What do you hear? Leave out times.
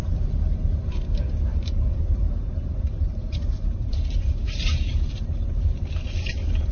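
Car driving slowly, heard inside the cabin: a steady low rumble of engine and tyres, with a few light clicks and knocks.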